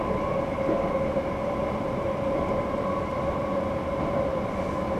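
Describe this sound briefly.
Electric train heard from inside the car while running at speed: a steady motor whine over the rumble of the wheels on the rails.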